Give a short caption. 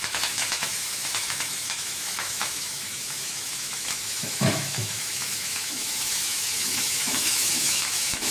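Chopped green chillies dropped into hot oil in a kadai, setting off a sizzle that starts suddenly and keeps going as they are stirred with a wooden spatula. Scrapes and ticks of the spatula on the pan come through the sizzle.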